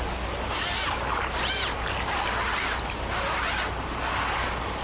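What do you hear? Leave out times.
A hooked fish being reeled in and drawn over the landing net: a string of irregular rasping, splashing bursts from the reel and the water.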